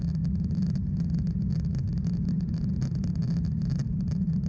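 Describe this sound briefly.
Cabin noise of an Airbus A330-200 rolling on the ground after landing: a loud, steady low rumble.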